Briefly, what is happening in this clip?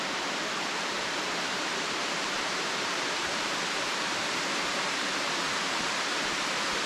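Steady rain falling, an even hiss throughout.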